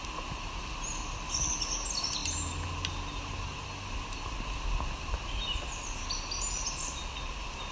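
Birds chirping in the trees, short high calls in two bouts a few seconds apart, over a steady outdoor background hum.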